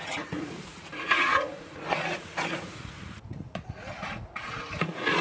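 A ladle scraping and stirring in a cooking pot: irregular rasping strokes, the loudest about one and a half seconds in.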